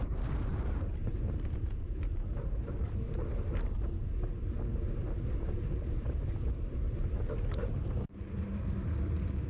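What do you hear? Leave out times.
Wind buffeting the microphone of an action camera clamped to a bicycle handlebar while riding, a loud, steady low rumble.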